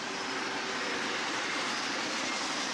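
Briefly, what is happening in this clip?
Double-stack intermodal freight train passing.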